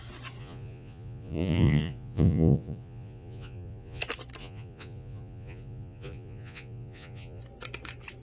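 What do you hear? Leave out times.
Hands handling a cardboard box and plastic stick packets of powdered kombucha: cardboard and packet rustling and clicking, with a stick packet torn open.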